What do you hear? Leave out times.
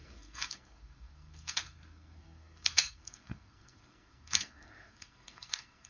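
2x2x2 gear cube being twisted by hand to scramble it.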